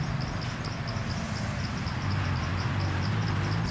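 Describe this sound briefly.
An insect chirping high and steady in an even pulsing rhythm, over a low steady rumble.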